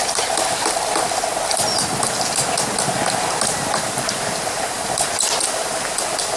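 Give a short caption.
Magellanic woodpecker pecking and prying at lenga bark while foraging for a grub: scattered, irregular light taps.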